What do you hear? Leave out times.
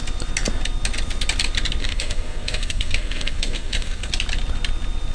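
Computer keyboard being typed on, quick irregular keystrokes with short pauses between runs, over a steady low hum.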